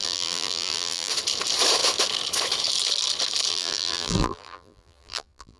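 Crunching, crackling footsteps in snow with clothing rustle coming closer, then a sharp loud knock about four and a half seconds in as the camera is grabbed, followed by a few faint handling clicks.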